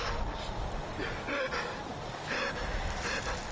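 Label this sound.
person crying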